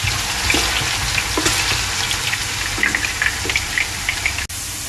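Diced potatoes frying in hot oil in a frying pan: a steady sizzle with scattered small crackles and pops. The sound drops out for an instant about four and a half seconds in, then the sizzle carries on.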